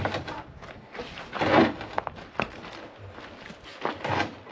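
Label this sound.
lumber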